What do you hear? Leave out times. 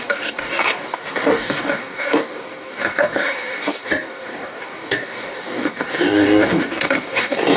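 Handling noise: scattered light clicks, scrapes and knocks of wires and a bench power supply's sheet-metal chassis as the wires are pushed through the grommet hole in its back panel.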